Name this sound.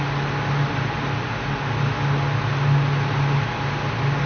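background noise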